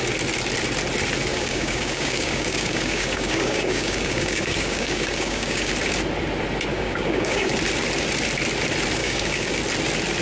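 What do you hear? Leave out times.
Inside a car driving on a rain-soaked highway.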